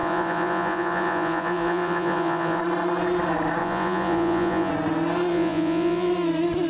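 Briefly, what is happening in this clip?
Brushless motors and 5030 propellers of a micro quadcopter, heard from the GoPro on its frame: a steady pitched hum whose pitch wavers slightly with throttle.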